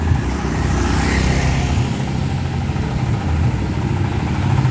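A motor scooter riding past close by, over the steady low rumble of an engine running.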